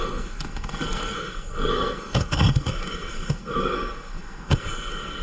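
A person breathing close to the microphone, soft breath sounds about once a second, with a few sharp clicks in the middle.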